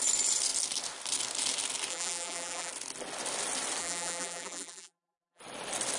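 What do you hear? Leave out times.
Cornflakes poured into a bowl.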